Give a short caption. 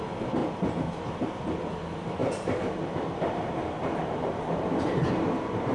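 Interior running sound of a JR West 475 series EMU, heard aboard motor car KuMoHa 475-42: a steady rumble and traction-motor hum.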